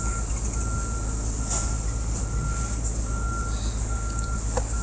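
Vehicle reversing alarm beeping at a steady pitch about once a second, over a steady low engine rumble.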